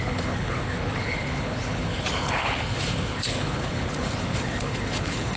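Dry leaf litter rustling and crackling under a macaque's feet as it walks off. There is one sharp click about three seconds in.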